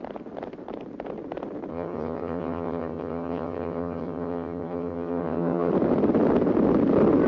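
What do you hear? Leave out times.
A herd of horses stampeding at a gallop on a film soundtrack: a dense rumble of many hooves. Three loud stretches start and stop abruptly, and between them come quieter passages of clattering hoofbeats.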